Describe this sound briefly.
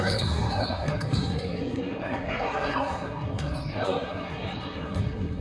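A basketball bouncing on a hardwood gym floor during play, amid players' and spectators' voices calling out across a large gym.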